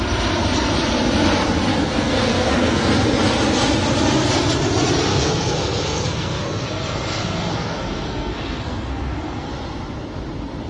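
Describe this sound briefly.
Boeing 737-900ER's CFM56-7B jet engines passing low overhead on final approach.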